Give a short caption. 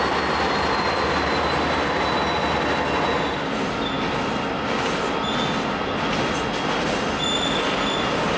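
Several BNSF diesel-electric freight locomotives, GE and EMD SD70MAC units, rolling slowly past with engines running and wheels rumbling on the rails.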